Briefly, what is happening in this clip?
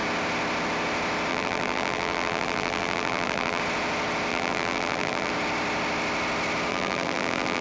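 Paxman 12YJ V12 diesel engine running steadily on test.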